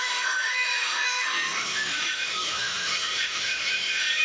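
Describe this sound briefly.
Small handheld grinder running at high speed as it grinds down raised TIG weld filler on a steel 1935/36 Ford dash.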